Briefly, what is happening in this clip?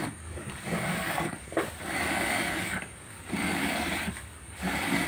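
Hand milking.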